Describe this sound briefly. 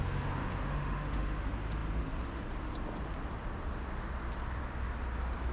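Street traffic.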